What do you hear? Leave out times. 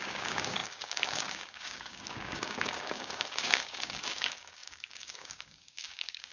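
Crunchy slime full of beads and cut plastic straw pieces being squeezed and kneaded by hand, giving dense crackling and crunching.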